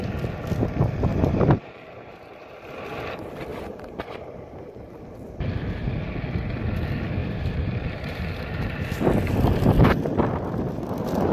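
Wind from riding a Onewheel downhill buffets the phone's microphone in gusts. The rush drops suddenly about one and a half seconds in, stays lower for a few seconds, then builds back up into strong gusts near the end.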